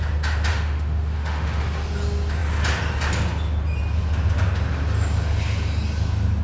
Trieste, Zona Industriale, Italy - boats squeeking at landing stage
boats and gear squeeking and rattling at landing stage
(SD702, AT BP4025)